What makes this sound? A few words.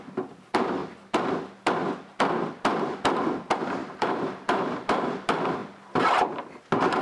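knife chopping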